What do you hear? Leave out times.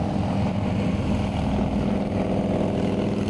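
A motor vehicle passing close by.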